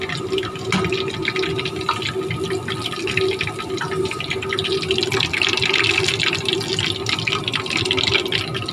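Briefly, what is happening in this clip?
Food bubbling and sizzling in pans on a gas stove: a steady crackling with scattered pops, over a steady low hum.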